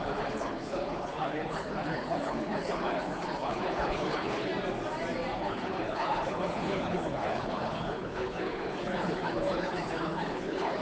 Mitte, Berlin, Deutschland - In the tunnel between the subways with accordionist
Im Tunnel zwischen den U-Bahnen mit Akkordeon-Spieler
Zwischen der U6 und der U2 gibt es einen langen niedrigen Tunnel: eine Gruppe von Jugendlichen, die sich lautstark unterhält. Am Ende des Tunnels ein Akkordeon Spieler - er beginnt mit Schostakowitschs Walzer Nr. 2 - Ich bleibe in seiner Nähe, befinde mich eine halbe Treppe über ihm. Menschen gehen die Treppen rauf und runter. Eine U-Bahn fährt ein und wieder ab. Ich entferne mich langsam vom Spieler und komme nochmal an der Gruppe der Jugendlichen vorbei.
Between the U6 and U2 there is a long, low tunnel: a group of young people who talks loudly. At the end of the tunnel an accordion player - he begins with Shostakovich's Waltz No. 2. I stay close to him, half-staircase above him. People walk the stairs up and down. The subway arrives and departs. I leave slowly the player. pass again by the group of young people.